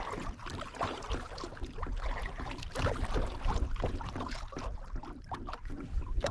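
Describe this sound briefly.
Kayak paddle dipping into the lake water stroke after stroke, with wind rumbling on the microphone.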